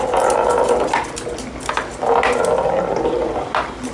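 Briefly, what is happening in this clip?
Sharp clicks and knocks on a small wooden tabletop soccer board as two conures step about and push a ball, with short stretches of rolling and scraping between the knocks.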